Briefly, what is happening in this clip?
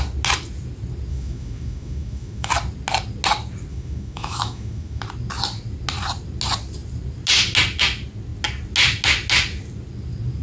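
Knife cutting fruit: a long run of short, crisp cuts and taps in irregular clusters.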